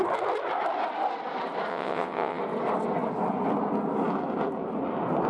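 Loud, steady jet engine noise from a military jet aircraft, with a few faint clicks.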